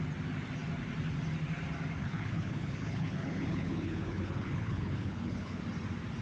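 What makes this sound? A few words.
traffic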